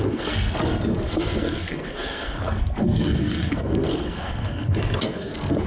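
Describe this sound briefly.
Spinning reel being cranked during fast jigging, its gears whirring and clicking unevenly with the rod's jerks.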